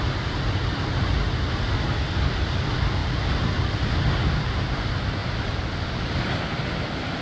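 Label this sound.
waterfall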